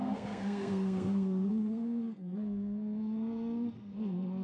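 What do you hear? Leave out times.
Rally car driving flat out past on a gravel stage, its engine note rising and dropping back several times.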